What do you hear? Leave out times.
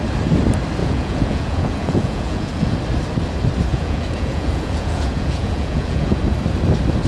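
A freight train of open-top gondola cars rolling past with a steady low rumble of wheels on rail.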